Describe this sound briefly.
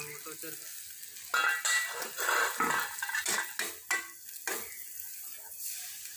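Onions frying in oil in a steel pot on a gas burner, with a steel ladle stirring and clinking against the pot.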